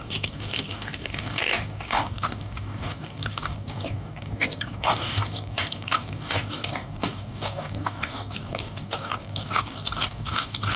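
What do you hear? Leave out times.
Welsh corgi chewing and crunching through a whole raw chicken: irregular wet bites and cracks.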